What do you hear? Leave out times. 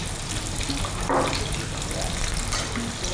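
Breaded chicken schnitzels shallow-frying in hot oil.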